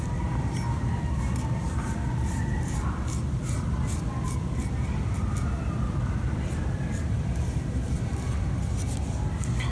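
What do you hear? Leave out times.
Glaze brush dabbing and stroking on a porous bisque-fired clay bowl: many short, soft scratchy strokes over a steady low room hum.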